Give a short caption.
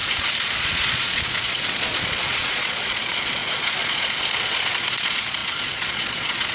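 Strips of beef tenderloin sizzling steadily as they sear in a very hot skillet with a little pork fat, cooked a few pieces at a time so the pan stays hot enough to brown rather than stew the meat. Light clicks come now and then as a carving fork turns the strips against the pan.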